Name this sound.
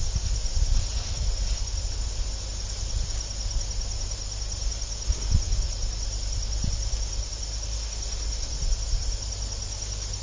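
insects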